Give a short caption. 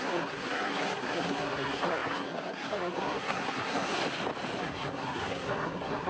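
Wind buffeting the microphone over the engine and tyre noise of a Mercedes-Benz Sprinter ambulance driving past and turning; no siren can be made out.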